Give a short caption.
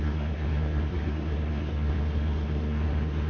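DynAero MCR01 ultralight's engine and propeller droning steadily in cruise, heard inside the cockpit with a hiss of airflow.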